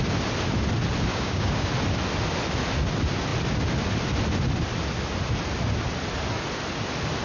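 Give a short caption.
Wind buffeting an outdoor camcorder microphone.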